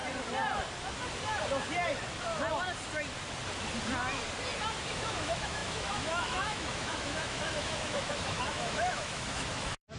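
A rocky creek rushing over stones below a waterfall, a steady wash of water, with many people's voices chattering faintly over it.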